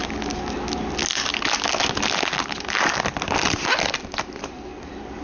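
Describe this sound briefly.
Foil wrapper of a 2012 Bowman Draft Picks & Prospects baseball card pack crinkling and tearing as it is ripped open by hand.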